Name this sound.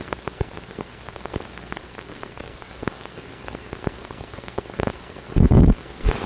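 film soundtrack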